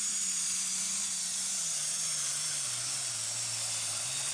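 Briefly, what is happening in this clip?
Super stock pulling tractor's engine running flat out under load while it drags the sled, loud and steady.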